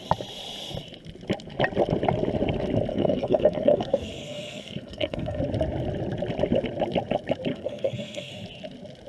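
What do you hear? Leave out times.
Underwater breathing of a scuba diver through the regulator, heard from underwater.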